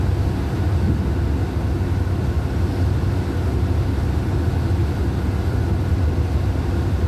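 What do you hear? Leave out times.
Alsthom diesel-electric locomotive No. 4130 idling at a standstill, a steady low drone that does not change.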